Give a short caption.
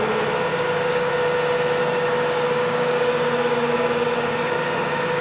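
A heavy vehicle engine running steadily with a constant whining tone.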